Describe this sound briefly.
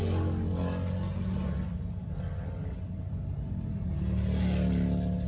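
Road vehicle engines running at highway speed.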